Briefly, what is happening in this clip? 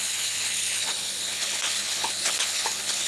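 Steel parts and a clamp being handled on a steel welding table: scattered clicks and clinks.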